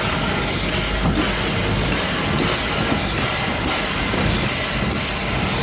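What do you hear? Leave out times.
Steam train hauled by a Brighton Terrier tank locomotive, heard from the carriage behind it: a steady rumble of wheels on the rails with scattered faint clicks and a hiss of steam.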